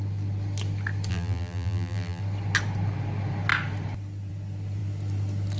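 Raw eggs cracked and emptied into a plastic blender jug: a few sharp shell cracks with soft wet squishes of egg dropping in, over a steady low hum.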